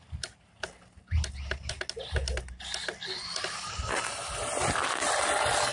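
1/16 TEMI RC tow truck's electric motor whining and rising in pitch as it accelerates over asphalt, with many sharp ticks from the tyres and grit. It is loudest about four and a half to five and a half seconds in, when the truck runs close by.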